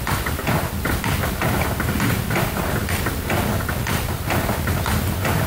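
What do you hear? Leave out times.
Table tennis balls clicking in a fast practice drill against a ball-throwing robot.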